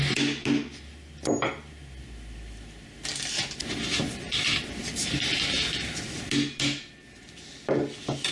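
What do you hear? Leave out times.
Hard 3D-printed PLA parts and small wooden blocks being handled and set down on a bench: irregular knocks and clatters with scraping and sliding in between.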